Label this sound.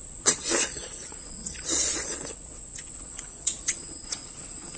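eating snails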